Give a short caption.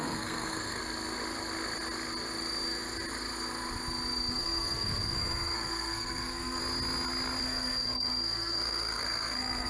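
HobbyKing T-Rex 600 clone radio-controlled helicopter's motor and main rotor running at a steady pitch as it lifts off and hovers just above the pavement.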